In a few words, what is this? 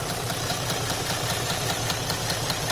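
diesel engine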